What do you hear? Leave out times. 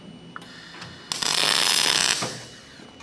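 MIG welder tack-welding a steel final drive housing to its base plate. There are two welds.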